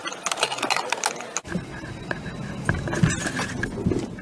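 Light irregular rattling and clicking for about a second and a half. The sound then cuts off abruptly to a faint low rumble inside a vehicle, with a few soft knocks from a camera being handled and turned.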